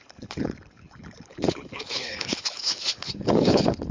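Water sloshing and splashing around a landing net as it is handled beside a boat, with irregular knocks and a rougher, louder stretch of splashing from about halfway through. Wind buffets the phone's microphone.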